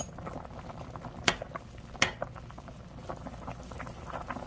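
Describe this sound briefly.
A pot of thick spicy chicken stew bubbling at a simmer, a steady faint crackle of small pops.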